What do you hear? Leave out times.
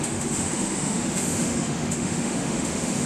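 Steady background noise of workshop machinery, an even mechanical din with a high hiss over it and a few faint clicks.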